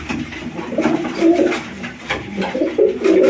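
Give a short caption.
Uzbek tumbler pigeons cooing over and over in a small loft.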